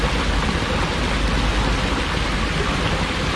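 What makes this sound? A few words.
fish splashing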